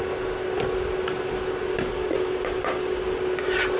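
Metal spoon scraping and knocking in a frying pan as cooked sofrito is scooped into a blender jug: a few sharp clicks in the second half, over a steady faint hum.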